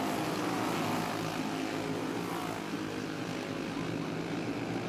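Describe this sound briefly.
A pack of racing karts with Briggs & Stratton Animal single-cylinder four-stroke engines running hard together. The engine pitch rises and falls in sweeps as the karts go through the turn and past.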